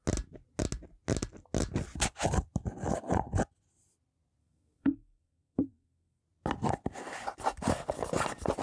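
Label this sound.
tapping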